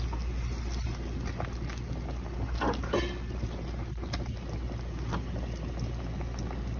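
Pot of sinigang broth bubbling faintly on the stove, a steady low hiss over a hum, with a few soft knocks and small splashes as fish fillets go into the pot, the clearest about two and a half seconds in.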